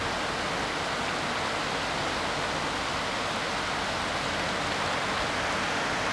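Rain falling steadily: an even, unbroken hiss with no single drops standing out.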